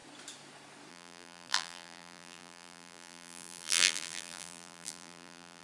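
Handling sounds of a lens ring, lens pen and plastic bag over a faint steady hum: a sharp click about one and a half seconds in, a short cluster of clicks and rustle as the lens ring is picked up about four seconds in, and one more light tap a second later.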